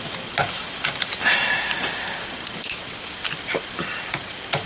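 Hex driver turning a small screw into a Traxxas Rustler 4x4 RC truck's chassis: scattered light clicks and ticks, a few a second and irregular.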